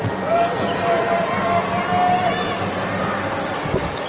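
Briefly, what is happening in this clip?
A basketball bounced a few times on the hardwood court.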